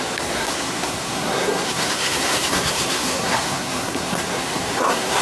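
Scattered short scuffs and taps of a climber's hands and rubber-soled climbing shoes on rock, with a few sharper clicks, over a faint steady hiss.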